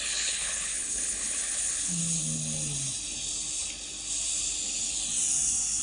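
AirFx caloric air irrigator blowing warm 48 °C air into the ear canal, a faint steady hiss during the right warm irrigation. A brief low hum comes about two and a half seconds in.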